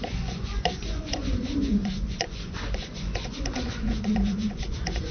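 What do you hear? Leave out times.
Fingers scratching a calico cat's chin fur close to the microphone.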